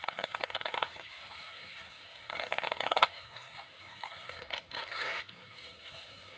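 Crackling, tearing bursts as a banana flower is twisted and snapped off its stalk on the banana plant, with the plant's leaves rustling. Three bursts, the loudest ending in a sharp snap about three seconds in.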